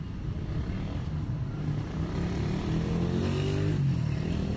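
Road traffic with a motorcycle passing close by, its engine rising in pitch as it speeds up and loudest about three and a half seconds in, over a steady low hum of traffic.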